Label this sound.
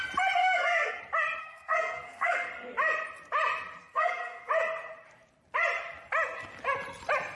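dog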